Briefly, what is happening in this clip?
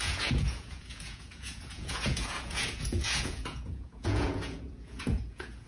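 Husky and sheprador puppy scuffling and tussling on a tile floor: a run of short knocks and scrabbles.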